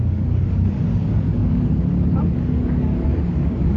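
City road traffic: a passing vehicle's engine running close by as a steady low hum.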